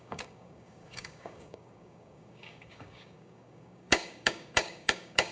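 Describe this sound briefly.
Torque wrench on a crankshaft damper bolt: a few faint clicks as it is fitted.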